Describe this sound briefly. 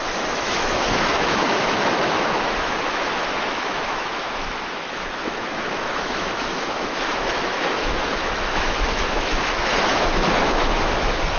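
Surf washing onto a beach, two waves swelling and breaking.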